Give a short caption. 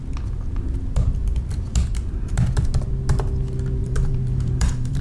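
Typing on a computer keyboard: irregular runs of key clicks while code is entered, over a faint steady low hum.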